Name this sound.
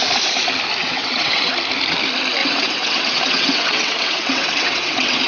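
water mill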